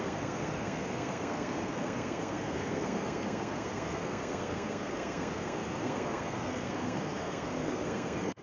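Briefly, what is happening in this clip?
Steady, loud rush of a waterfall.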